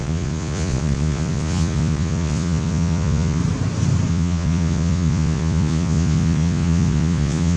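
Steady low rumble and hiss of wind buffeting the microphone, with a few faint brief ticks.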